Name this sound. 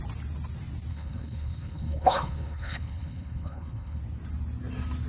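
cicada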